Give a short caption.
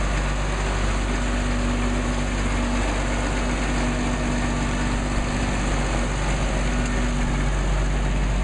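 Case IH Magnum tractor's six-cylinder diesel engine running steadily just after starting.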